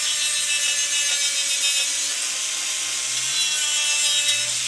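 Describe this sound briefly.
Angle grinder with a sanding disc grinding paint off the steel front apron of a VW Beetle, a steady high whine over rasping noise.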